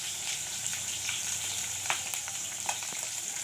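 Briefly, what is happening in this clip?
Pieces of fish frying in hot oil in a kadai.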